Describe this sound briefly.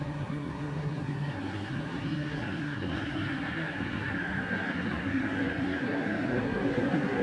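Bombardier Innovia ART 200 metro train standing at the platform with a steady low hum.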